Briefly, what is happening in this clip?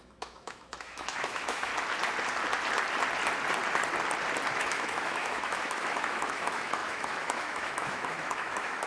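Audience applauding: a few scattered claps first.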